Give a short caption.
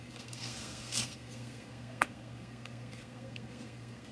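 Putty knife and plastic spreader scooping and smearing body filler on cardboard and onto a plastic bumper. Soft scraping and squishing strokes, with a few sharp taps of the tool.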